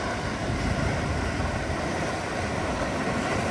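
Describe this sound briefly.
Sea waves washing and breaking against shore rocks.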